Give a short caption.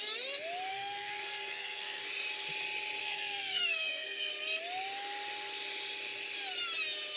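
Dremel rotary tool with a diamond cutting bit grinding into hard plastic. Its high whine repeatedly dips in pitch as the bit bites in and rises again as it frees.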